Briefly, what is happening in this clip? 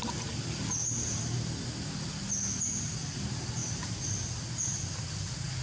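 Outdoor forest ambience.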